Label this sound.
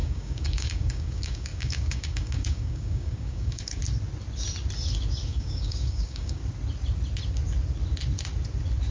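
squirrel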